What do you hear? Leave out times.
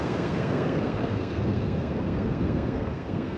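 Wind rushing over a helmet camera's microphone under an open parachute canopy during the descent: a steady, loud noisy rush.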